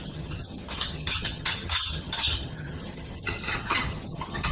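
A spoon clinking and scraping against bowls as sugar is spooned into semolina batter, with a few light knocks as small bowls are handled.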